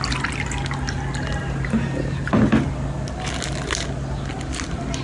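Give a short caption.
Water trickling and dripping from a plastic jug into a plastic ice bag, with the thin bag crinkling as it is handled.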